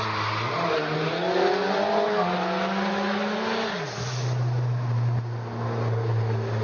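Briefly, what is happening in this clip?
Nissan Silvia S14 drift car sliding through corners.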